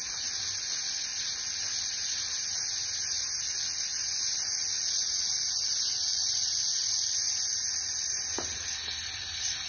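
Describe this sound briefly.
Lego gondola lift mechanism running.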